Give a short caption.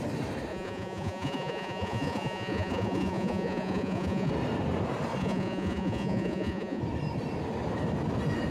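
Freight train tank cars rolling past at speed: a loud, steady rumble of steel wheels on rail, with high ringing tones from the wheels that come and go throughout.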